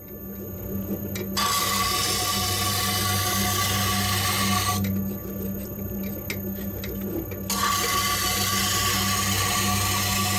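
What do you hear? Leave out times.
Motor-driven wet grinding wheel running with a steady hum while a sashimi knife's steel blade is ground flat against it under a stream of water.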